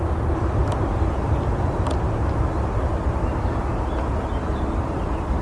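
Low, steady rumble of a distant Airbus A320-214's CFM56 jet engines on approach, with a few short, high bird chirps over it.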